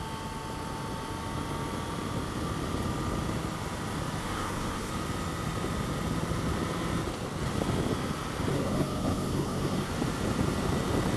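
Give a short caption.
Steady rush of riding wind over the microphone on a 2005 Yamaha FZ6 moving at road speed, with the inline-four engine's faint whine held underneath.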